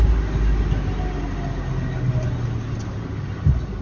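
Car engine and road rumble heard from inside the cabin while driving slowly, a low rumble that eases off over the first second or so. There is a brief knock near the end.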